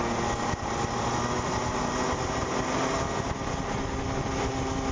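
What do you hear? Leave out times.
Rotax Max 125 cc single-cylinder two-stroke kart engine at racing speed, its note climbing as the kart accelerates and dropping as it brakes for corners, again and again through the lap, with wind rush over it.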